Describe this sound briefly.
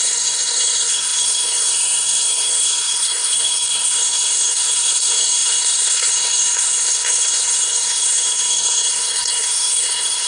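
Cabela's Commercial-Grade 1 HP Carnivore electric meat grinder running steadily with a constant whine, grinding a venison-and-pork blend through the coarse plate.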